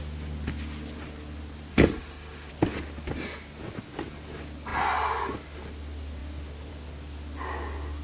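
Climber making a dyno on a rock boulder: a sharp slap or thud about two seconds in, a second smaller one just under a second later, then a few light scuffs and a short rushing noise.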